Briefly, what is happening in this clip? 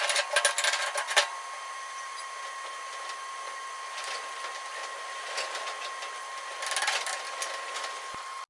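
Steel plates and clamps being fitted and set on a bucket's pin mount.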